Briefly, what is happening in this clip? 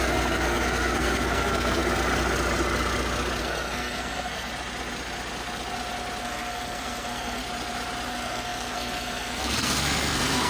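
2018 Detroit DD15 inline-six diesel engine running.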